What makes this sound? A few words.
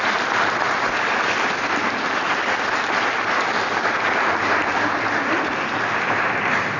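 applause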